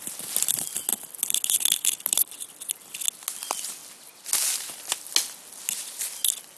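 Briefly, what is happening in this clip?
Rustling leaves and snapping twigs in forest undergrowth.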